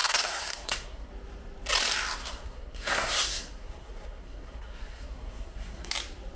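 Five short hisses, each about half a second long, with a steady low hum underneath.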